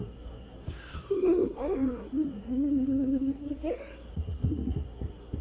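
A young child laughing, with drawn-out voiced laughter lasting a couple of seconds, then a few soft clicks near the end.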